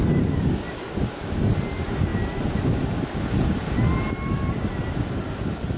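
Jet airliner's engines running at low power as it rolls along the runway, a low rumble buffeted by wind on the microphone.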